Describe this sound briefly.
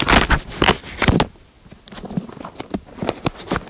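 Handling noise from an iPad being fiddled with in its case.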